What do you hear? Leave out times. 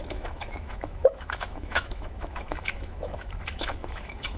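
A person slurping rice noodles and broth from chopsticks.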